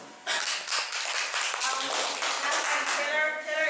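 A small audience clapping, starting about half a second in and dying away about three seconds in, as a woman's voice begins speaking.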